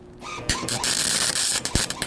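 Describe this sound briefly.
Flux-core MIG welder arcing on a steel exhaust pipe, welding around a sleeved joint.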